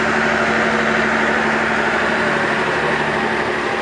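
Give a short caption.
GE CC206 diesel-electric locomotive's engine running as it moves slowly past during shunting, its steady drone growing louder as it nears.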